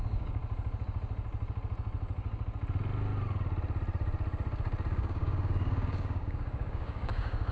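Dafra Next 300 motorcycle engine running at low revs as the bike is ridden slowly, picking up slightly about two and a half seconds in. The new engine is being run in and is held below 5,000 rpm.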